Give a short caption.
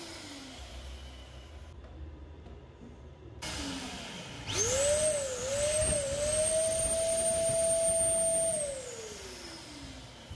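Electric balloon pump's motor and fan running, blowing a balloon up, its whine dipping briefly in pitch a couple of times.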